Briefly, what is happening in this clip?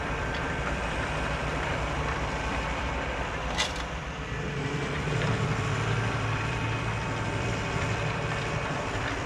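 New Holland T7.210 tractor's six-cylinder diesel engine running steadily under load while pulling a mounted reversible plough.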